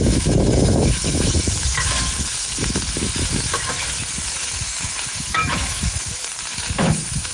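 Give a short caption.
Whole red mullet sizzling steadily in hot oil in a pan inside a charcoal-fired oven while a spoon bastes them.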